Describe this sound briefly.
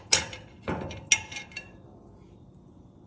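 An Allen key and small metal parts clinking and scraping against a motorcycle engine side cover on a workbench.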